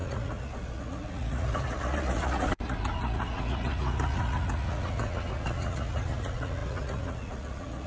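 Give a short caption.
Diesel engine of a small crawler bulldozer running steadily.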